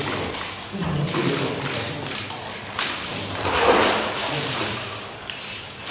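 A man's rough, wordless vocal sounds: low grunts and heavy breathing. About two and a half seconds in comes a sudden sharp crack, followed by a long hissing rush of breath.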